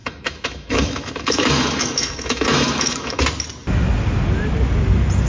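Keys jangling and a key clicking as it turns in a door lock, a quick run of sharp metallic clicks and clatters. About three and a half seconds in it gives way to a steady low outdoor rumble.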